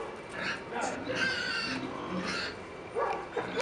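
A dog whining faintly in several short, high-pitched calls.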